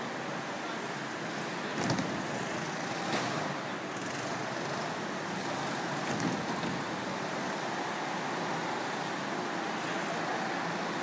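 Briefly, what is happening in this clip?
Ice karts driving around an indoor ice rink track: a steady, echoing motor noise that rises and falls as the karts pass.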